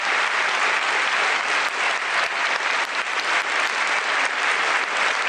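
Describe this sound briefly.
Large stadium crowd applauding: dense, steady clapping with no break.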